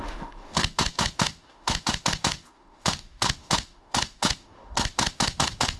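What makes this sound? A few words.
airsoft rifle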